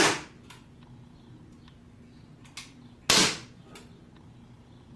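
Umarex Glock 19 non-blowback CO2 BB pistol firing two shots about three seconds apart, each a sharp pop, with fainter clicks between them.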